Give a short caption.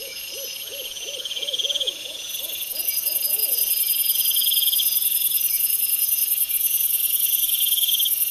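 Night chorus of crickets, a steady high chirping in a regular pulsing rhythm.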